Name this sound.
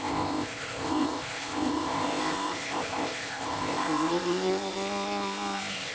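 brush cutter engine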